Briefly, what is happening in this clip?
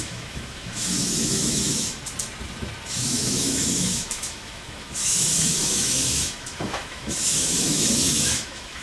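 Felt-tip marker drawn across paper on a wall.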